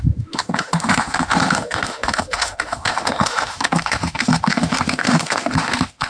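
A freshly caught fish flapping inside a plastic bucket: a fast, irregular run of slaps and knocks against the plastic that stops suddenly about five and a half seconds in.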